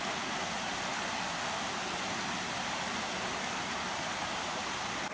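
A steady, even hiss of outdoor background noise, with no distinct events, cutting off abruptly near the end.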